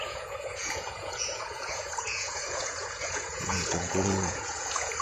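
Swollen river current rushing and rippling over a low bank: a steady wash of running water. A brief low hum sounds about three and a half seconds in.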